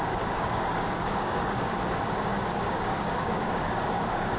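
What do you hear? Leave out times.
Steady road noise of a car cruising at speed, tyre and engine noise heard from inside the cabin.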